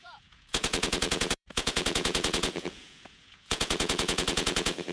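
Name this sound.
machine gun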